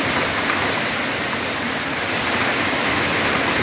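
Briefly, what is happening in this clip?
Heavy thunderstorm rain pouring steadily.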